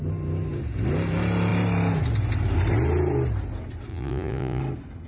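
Off-road race truck's engine revving hard on a dirt trail, the revs dropping and climbing again several times. It is loudest about one and a half to three and a half seconds in, with a rush of tyre and gravel noise.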